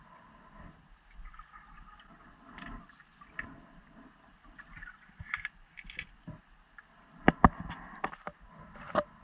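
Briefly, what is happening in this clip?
Muffled underwater knocks, clicks and scrapes as a diver moves with the camera through the water.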